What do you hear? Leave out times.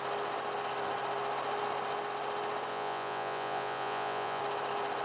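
A steady mechanical whirring drone that keeps one constant pitch and does not change.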